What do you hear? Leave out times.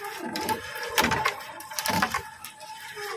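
A fisherman hauling a wet rope and fine-mesh fishing net hand over hand into a wooden boat: irregular clicks, snaps and rustling of the net and line.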